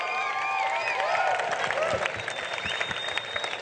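Audience applauding steadily to welcome a person onto a stage.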